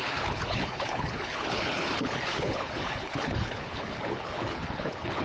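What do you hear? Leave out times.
Wind buffeting the microphone over choppy water lapping against a boat, with scattered short knocks.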